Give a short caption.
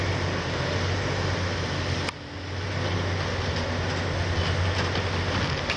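Hitachi 870 LCR demolition excavator at work: its six-cylinder Isuzu diesel runs steadily under hydraulic load while the demolition attachment crushes concrete, with continuous crackling and crunching of breaking slab and falling debris.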